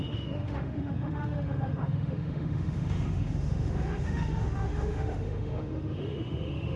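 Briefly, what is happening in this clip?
Busy market street: a steady rumble of motorcycle and road traffic under many overlapping voices of people around.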